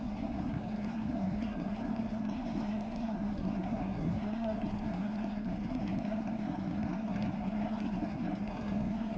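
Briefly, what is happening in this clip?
Steady, unbroken riding noise from a rigid early-1990s Marin mountain bike rolling along a trail, the tyres' rolling noise and the rush of air, picked up by a camera riding along on the bike.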